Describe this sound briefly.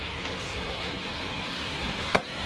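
Steady rain and traffic noise on a wet city street.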